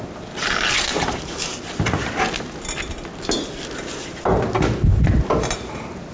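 Scattered metallic clinks and knocks as a front differential housing is shifted by hand on a transmission jack, with a brief scraping rustle about a second in and a few heavier clunks a little past halfway.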